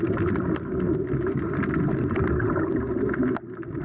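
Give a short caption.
Dense, muffled underwater noise, steady throughout, with scattered faint clicks, picked up by a camera filming beneath the sea surface.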